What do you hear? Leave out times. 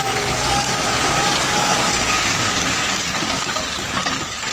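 A load of stones sliding out of a tipped dump truck bed and pouring onto the ground.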